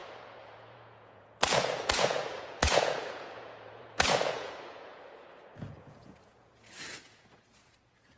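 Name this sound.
gunshot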